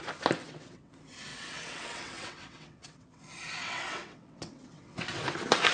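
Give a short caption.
A small knife blade cutting and scraping felt lining against MDF board, with light clicks of hand tools and material being handled.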